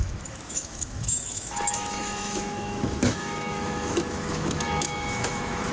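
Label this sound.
scooter engine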